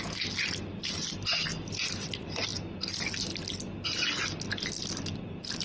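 Metal spoon stirring grated raw mango in oil and spice mix in a glass bowl: irregular wet squishing and scraping strokes, several a second.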